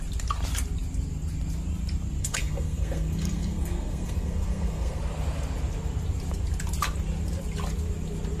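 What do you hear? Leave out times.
Snails being washed by hand in a bucket of water: water sloshing and splashing, with sharp clicks of the shells knocking together every so often.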